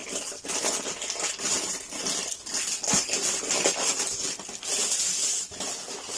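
Plastic packaging crinkling and rustling as it is handled, a steady run of small crackles that thins out slightly near the end.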